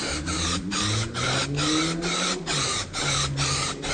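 Aerosol can of rubber-coating spray paint hissing in a quick string of short bursts, about three or four a second, as it is sprayed onto plastic panels.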